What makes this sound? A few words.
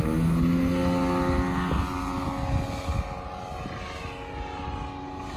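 RC airplane engine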